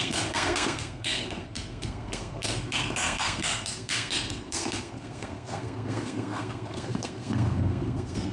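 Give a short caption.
Fingernails scratching and picking at the packaging of a small cardboard box and its plastic wrap.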